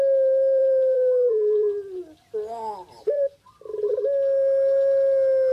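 Puter pelung dove (Streptopelia risoria) giving its long, drawn-out call. Twice it holds a loud, long steady note that steps down and slides lower at the end, with a short wavering note between the two.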